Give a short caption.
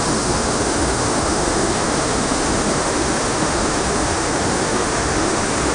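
Pond outlet waterfall pouring in a steady, unbroken rush of water, running high and full after heavy rain.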